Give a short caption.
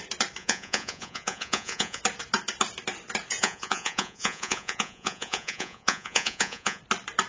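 A stirrer clinking rapidly and continuously against the inside of a drinking glass as soap is stirred into water to dissolve it.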